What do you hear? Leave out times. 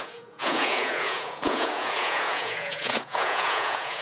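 Hands squeezing and kneading wet cement-sand paste in a plastic tub: a loud, gritty squelching and crunching in long strokes with brief pauses.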